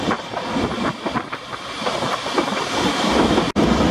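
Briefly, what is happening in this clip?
Manx Electric Railway electric tramcar running along the line, heard from inside the car: a steady rumble of wheels on rail, with a few sharp clicks and a couple of brief quieter stretches.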